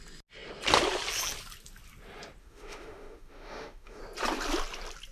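A hooked peacock bass splashing at the water's surface close to the bank, mixed with the angler's gasping breaths. The loudest bursts come about a second in and again near the end.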